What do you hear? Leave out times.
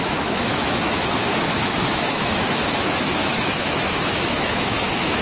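Waterfall sheeting down a steep sloping rock face: a loud, steady, hissing rush of water.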